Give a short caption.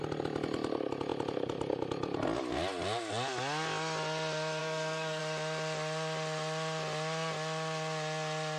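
Vintage Husqvarna 2100-series two-stroke chainsaw with a 28-inch bar and .404 chain at high revs.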